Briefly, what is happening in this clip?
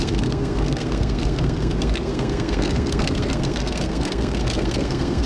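Heavy rain pelting the windshield and roof of a moving car, a dense patter of drops over the steady low rumble of the vehicle.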